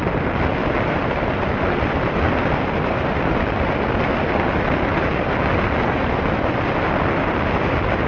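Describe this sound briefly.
Steady wind roar buffeting the microphone of a motorcycle-mounted camera at highway speed, with road noise mixed in.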